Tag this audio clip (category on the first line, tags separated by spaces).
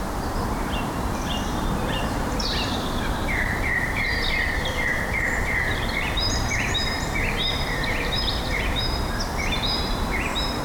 Soundscapes > Nature
modified-soundscape sound-installation alice-holt-forest weather-data raspberry-pi field-recording soundscape Dendrophone natural-soundscape artistic-intervention nature data-to-sound phenological-recording